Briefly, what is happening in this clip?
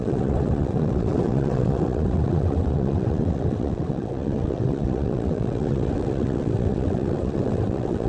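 Atlantic surf breaking and washing over rocks at high tide: a steady rush of waves, with wind buffeting the microphone.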